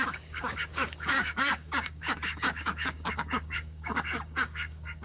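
A flock of domestic ducks quacking loudly, many short calls coming fast and overlapping.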